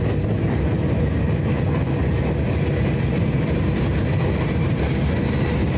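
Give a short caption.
Freight train rolling past on the tracks beside the bridge, the railcars making a steady, loud noise throughout.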